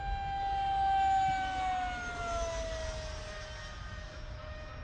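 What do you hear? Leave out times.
Freewing L-39 radio-controlled jet's electric ducted fan, on an 8S battery, whining in flight.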